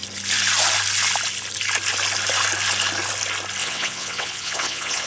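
Water pouring into a shallow hole dug in clay soil, splashing and trickling as the hole fills; it starts about half a second in and goes on steadily.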